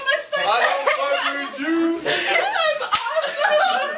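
People's voices talking throughout, with two sharp smacks: one right at the start and one about three seconds in.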